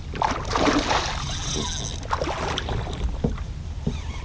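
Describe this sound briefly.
Water splashing in irregular bursts as a hooked sheepshead thrashes at the surface beside a kayak and is scooped into a landing net.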